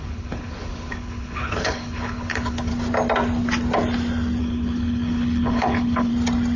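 Irregular metal clicks and knocks of hand work at a car's engine mounts, as spacers and mount bolts are fitted, the sharpest knock about five and a half seconds in, over a steady low hum.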